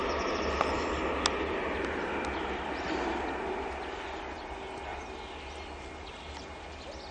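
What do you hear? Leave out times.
Jet airliner's engines winding down on the runway after landing.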